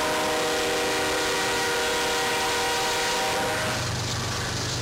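Locomotive multi-note horn sounding a long blast that cuts off a little under four seconds in, then starting again at the very end. Underneath it and throughout, the loud rumble and clatter of freight cars rolling past close by.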